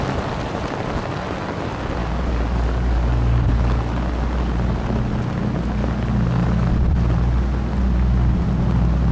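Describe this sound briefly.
Heavy rain falling steadily, with a few sharp drop taps.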